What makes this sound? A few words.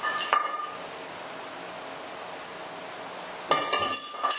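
anvil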